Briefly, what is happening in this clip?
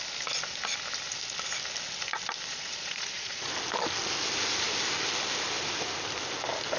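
Food sizzling in a frying pan, with scattered clicks and scrapes of a utensil stirring it. The sizzle changes level a few times.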